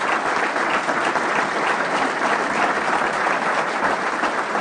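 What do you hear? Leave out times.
Audience applauding, dense clapping from many hands that breaks out suddenly and keeps up steadily.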